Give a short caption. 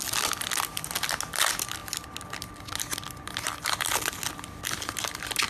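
Foil wrapper of a 1998 Bowman Chrome trading card pack crinkling and tearing as it is pulled open by hand, in irregular crackles and rips.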